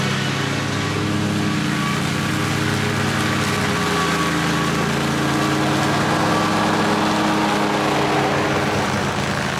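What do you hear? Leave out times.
A 60-inch zero-turn mower running steadily while mowing grass: an even engine drone that hardly changes in level.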